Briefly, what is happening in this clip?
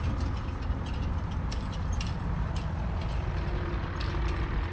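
Pair of heavy horses pulling a single-furrow horse plough: harness trace chains and plough ironwork clinking in many short, irregular clicks over a steady low rumble, with a vehicle engine running steadily in the background.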